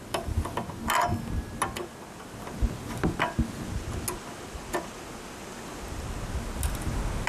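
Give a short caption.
Sharp metallic clicks and clinks of a hook spanner and a flat wrench on a vintage bicycle bell-bearing bottom bracket, as the bearing cup and lockring are turned and set.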